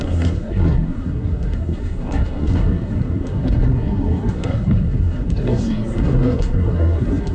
Funikularea, Gipuzkoa, Espagne - Funikularea 01
finicular
Captation ZOOMH6
28 May, 14:25